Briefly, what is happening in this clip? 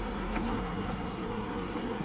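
Farm tractor's diesel engine running steadily to drive a tractor-mounted backhoe's hydraulics as it digs.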